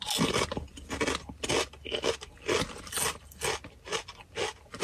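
Close-up chewing of a mouthful of kettle-cooked potato chips. One loud crunch comes with the first bite, followed by a run of crisp crunches about two or three a second that grow fainter as the chips break down.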